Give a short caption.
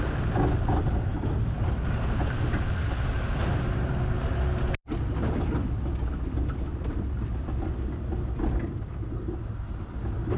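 A vehicle driving on a bush track: a steady low engine and road rumble with scattered knocks and rattles.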